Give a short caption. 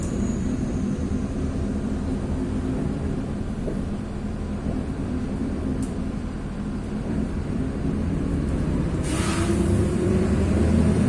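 City bus heard from inside: engine running with a steady low rumble.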